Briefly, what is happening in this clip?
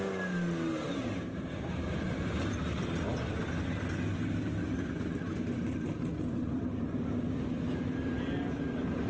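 Ferrari 250 GT SWB 'Breadvan''s V12 running at idle, with repeated blips of the throttle making the revs rise and fall several times as the car pulls slowly away.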